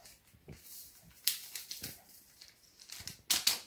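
A small sachet of dried yeast being torn open and crinkled, a few short crisp rustles and crackles, the loudest near the end.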